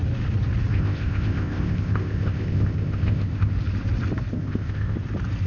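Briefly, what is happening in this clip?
Steady low rumble of a car on the move, heard from inside the cabin, with wind buffeting the microphone.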